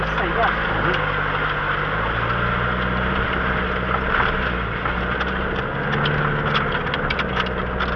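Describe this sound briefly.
Off-road vehicle's engine heard from inside the cab while it crawls over rough ground, its pitch rising and falling in steps as the throttle and gear change, with the body knocking and rattling over bumps.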